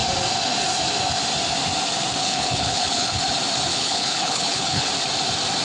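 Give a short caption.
Steady whirring rush of air from many electric fans and air coolers running together, with a constant tone held through it.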